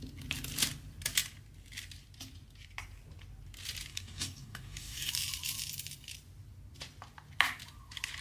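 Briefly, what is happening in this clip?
Diamond painting at close range: a drill pen picks up small plastic drills and presses them onto the sticky canvas with many light, irregular clicks and taps. Several longer rattling, rustling stretches come from the drills being shaken and stirred in the plastic tray.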